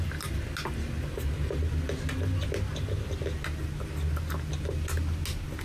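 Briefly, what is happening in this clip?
Frozen white chocolate crunching and snapping as it is bitten and chewed, with many crisp cracks at irregular intervals over a low steady hum.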